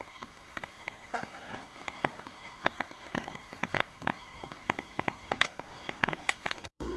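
Wooden-wick candle burning with a quiet, irregular crackle of small clicks, which stops about six and a half seconds in.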